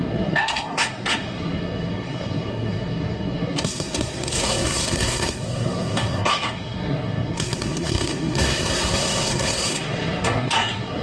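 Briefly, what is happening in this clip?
MIG welding torch laying short welds on steel bars.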